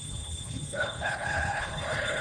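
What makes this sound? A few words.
rooster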